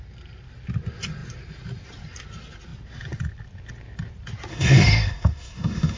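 Handling noise as clear vinyl tubing is worked and twisted onto the barbed fitting of a 12 V water pump: faint rubbing and small clicks, with one louder, short burst of noise about four and a half seconds in.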